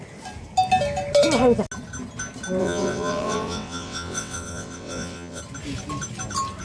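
Farm animals bleating: a short falling call about one and a half seconds in and a longer call a second later, with small animal bells clinking on and off.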